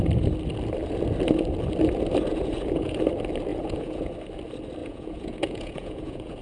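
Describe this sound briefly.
Mountain bike rolling down a dry dirt singletrack: steady tyre noise on the trail and rattle of the bike, with scattered clicks and knocks from rocks and the drivetrain.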